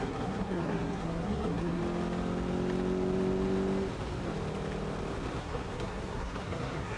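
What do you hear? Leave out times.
The S1 Lotus Elise's Rover K-series four-cylinder engine, heard from inside the cabin while lapping a track.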